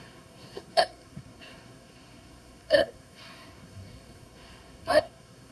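A person hiccuping three times, about two seconds apart, each hiccup short and sharp.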